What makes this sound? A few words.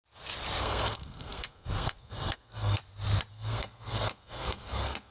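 mallet and chisel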